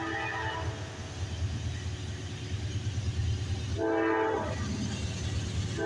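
Air horn of the lead locomotive, NS 4037, an AC44C6M diesel-electric, blowing the grade-crossing signal as the freight train approaches: a long multi-note blast ends about half a second in, a short blast comes about three and a half seconds in, and a final long blast starts near the end. A low rumble from the approaching locomotives runs beneath.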